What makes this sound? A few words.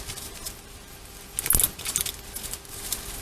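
scissors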